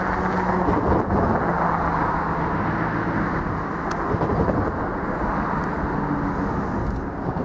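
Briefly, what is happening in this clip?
Canadian Pacific diesel locomotive approaching at the head of a tank-car train, its engine running steadily.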